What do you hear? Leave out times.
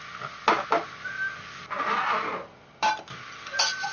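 A stainless steel mixing bowl knocking and clinking against a stainless steel counter, with several sharp clinks and a short scraping rustle.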